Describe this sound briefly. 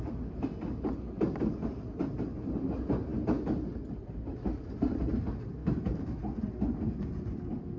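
Train running on the rails, heard from inside the passenger car.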